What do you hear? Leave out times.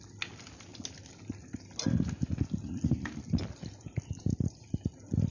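Fish curry simmering in a clay pot, a steady soft bubbling with the odd plop as chunks of fish go into the liquid.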